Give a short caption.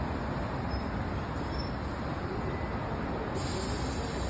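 Low-floor tram pulling away from the stop and running off along the rails, a steady rumble.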